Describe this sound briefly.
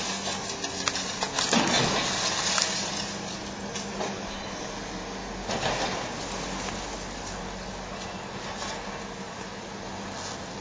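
Diesel engines of hydraulic demolition excavators running steadily while broken concrete crashes down.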